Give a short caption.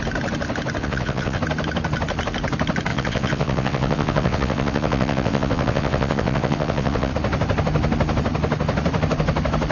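Battery-operated plastic toy helicopter running, its motor spinning the rotor with a steady, fast rattle and hum.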